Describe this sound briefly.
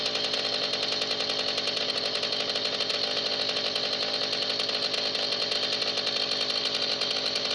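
Stella moped's small single-cylinder engine running fast on the stand.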